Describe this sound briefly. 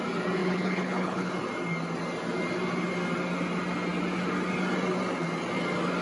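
Royal commercial upright vacuum running on carpet as it is pushed back and forth: a steady motor hum and rush of air, the hum dipping slightly in pitch a couple of times as the nozzle is worked over the pile.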